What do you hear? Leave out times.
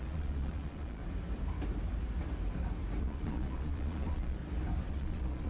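Caltrain commuter train running along the line.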